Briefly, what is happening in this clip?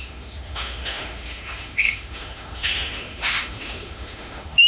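Sulphur-crested cockatoo eating soft fruit from a hand: scattered small clicks and nibbling sounds of its beak in the fruit.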